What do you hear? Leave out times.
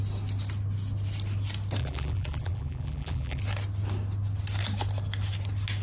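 Hands handling a plastic power adapter and its detachable plug head: a string of light clicks, scrapes and rustles, with a steady low hum underneath.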